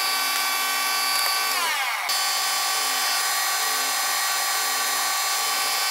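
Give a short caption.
Metal lathe running with its chuck spinning while a twist drill bores into brass bar stock: a steady motor whine of several tones.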